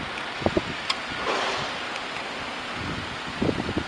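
Wind on the microphone over a steady outdoor hiss, with a few brief low bumps, once shortly after the start and a cluster near the end.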